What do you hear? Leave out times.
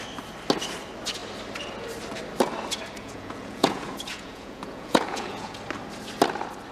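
A tennis ball is struck back and forth with rackets in a baseline rally on a hard court.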